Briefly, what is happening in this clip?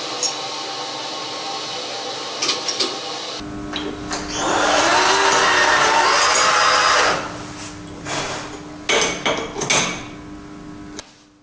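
Metalworking sounds: a metal lathe running steadily with a few sharp clicks.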